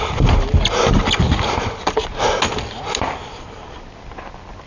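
Footsteps on dry gravelly ground and the knocks and clatter of a rifle and gear being handled, a string of sharp clicks and thumps that dies away after about three seconds. No rifle shot is heard.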